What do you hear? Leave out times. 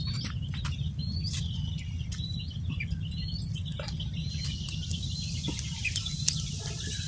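Birds calling in the background.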